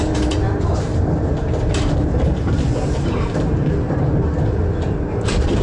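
Ikarus 412GT trolleybus standing with its electrics running: a steady hum of a few held tones over a low rumble. Two sharp clicks come about one and a half seconds in and near the end.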